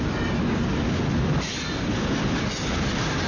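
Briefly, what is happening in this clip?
Double-stack intermodal container train rolling past at close range: a steady rumble of steel wheels on the rails, with irregular clicks as wheels cross rail joints.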